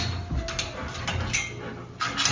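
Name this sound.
baby gate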